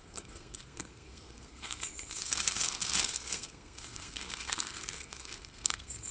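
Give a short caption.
Gloved hands digging and pulling at dry pine needles, leaf litter and crumbly bark around a reishi fungus.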